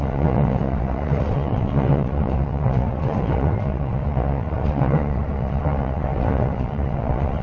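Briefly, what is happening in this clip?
Sotetsu Izumino Line electric commuter train running at speed, heard from inside the front car.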